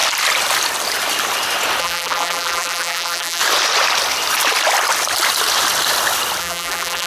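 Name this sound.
water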